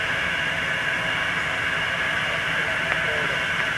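Steady low outdoor hiss with no distinct event. The hammer's swing and the thrower's turns make no clear sound of their own.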